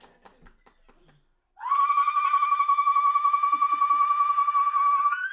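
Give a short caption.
Hand claps from a group trailing off.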